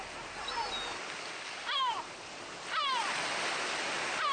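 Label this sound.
ambient noise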